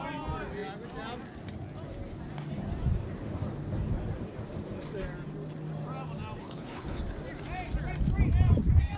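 Indistinct calls and chatter from players and spectators at a baseball game, not close to the microphone, over a steady low hum; a low rumble rises near the end.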